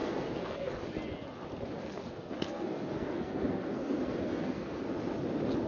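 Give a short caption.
Snowboard base and edges sliding and scraping over snow while riding downhill, with steady wind rushing over the camera microphone.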